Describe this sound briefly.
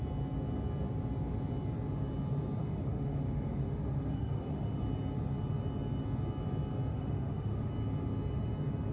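Cabin noise inside a Bombardier CRJ-700 climbing out after takeoff: its two rear-mounted GE CF34 turbofans running at climb power, a steady low roar with a few steady high tones above it.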